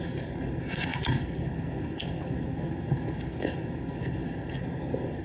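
A few scattered light clicks and taps of a plastic fork against a plastic bowl while eating, the loudest about a second in, over a low steady hum.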